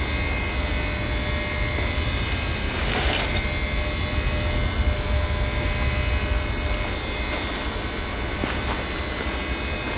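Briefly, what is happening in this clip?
Steady electrical hum under even hiss.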